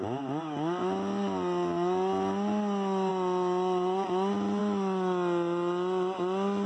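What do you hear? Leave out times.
Chainsaw running at high speed.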